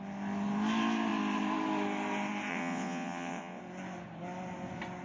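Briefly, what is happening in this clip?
Rally car engines revving hard and changing gear as cars pass at speed on a gravel stage, each swelling and fading as it goes by. Several separate passes.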